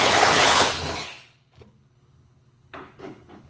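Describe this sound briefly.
Milwaukee cordless impact wrench hammering out seat-mounting bolts that would not budge with a breaker bar: a few short bursts.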